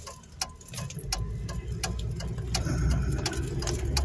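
Car turn-signal indicator clicking steadily inside the cabin, about two clicks a second, while the car turns. A low engine and road rumble comes up about a second in as the car gathers speed.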